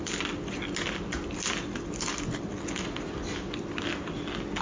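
A crisp fried corn tostada topped with crab and shrimp ceviche being bitten and chewed: a run of sharp, crackly crunches at irregular intervals.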